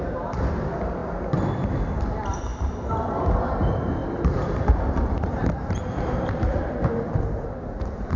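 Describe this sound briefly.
Hall football in play in an echoing sports hall: a ball kicked and bouncing on the hard floor, short high squeaks of shoes, and a steady hubbub of players' and spectators' voices.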